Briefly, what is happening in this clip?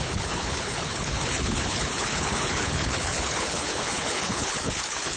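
Heavy rain pouring down in a dense, steady hiss, with a deep rumble underneath.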